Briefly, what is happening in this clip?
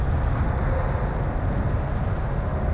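Car driving along a road, heard from inside: a steady low rumble of engine and tyres, with a faint engine note that drifts up and down with speed and a few brief swells of road noise.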